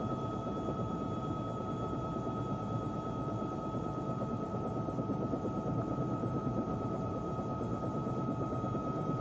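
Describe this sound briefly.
Helicopter engine and rotor noise heard from on board.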